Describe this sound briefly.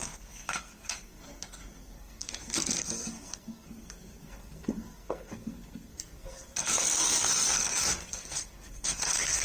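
Clear plastic bags crinkling and rustling as stainless steel mixer grinder jars are unwrapped and handled, with a few sharp clicks and knocks.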